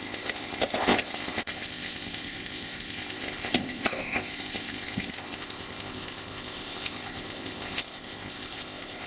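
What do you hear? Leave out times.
Scattered metallic clinks and knocks from a miniature steam traction engine's fittings and a shovel being handled while its fire is made ready, over a steady mechanical hum.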